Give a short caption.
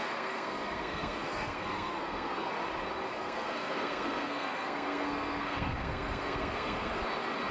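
Airbus A350-900's Rolls-Royce Trent XWB engines at takeoff thrust through the takeoff roll and climb-out: a loud, steady jet roar with a high fan whine over it. Strong wind buffets the microphone.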